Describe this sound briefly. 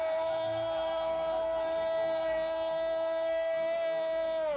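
A male Arabic TV commentator's long held shout of "goal".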